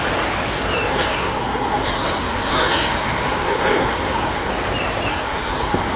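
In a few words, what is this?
birds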